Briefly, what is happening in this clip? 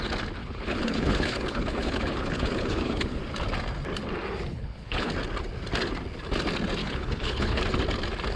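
Mountain bike ridden fast down a dirt trail: knobby tyres crunching and rumbling over the ground, with the bike's chain and frame clattering over bumps. The noise dips briefly several times.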